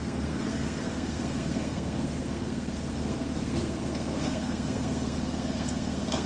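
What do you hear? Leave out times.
Truck-mounted roll-forming machine for self-supporting arch roof sheets running with a steady engine drone as it forms a steel sheet.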